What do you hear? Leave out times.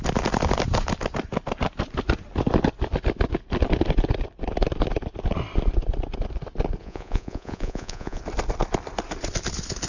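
A wounded grouse flapping its wings hard against the ground in rapid bursts, mixed with hurried footsteps and handling on a dirt trail.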